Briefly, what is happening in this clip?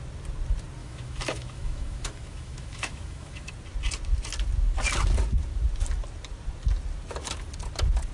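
Eurasian bullfinches pecking and cracking sunflower seeds in a wooden feeder tray: irregular sharp clicks and taps of beaks on husks and wood. A low rumble runs underneath, with a low hum that comes and goes.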